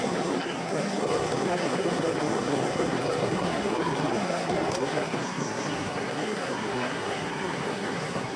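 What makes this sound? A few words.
river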